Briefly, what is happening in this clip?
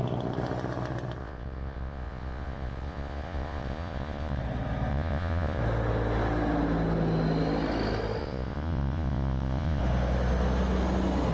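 A procession of diesel lorry tractor units passing one after another on a wet road. The engines and tyre hiss rise and fall as each truck goes by.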